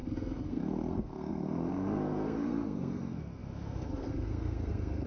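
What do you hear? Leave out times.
Motocross bike engine revving hard and dropping back again and again as the rider accelerates, shifts and slows through the track's sections.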